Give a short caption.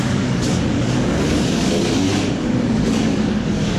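Motocross dirt bike engine running under the rider, heard loud and rough through the on-board camera, with other dirt bikes on the track mixed in.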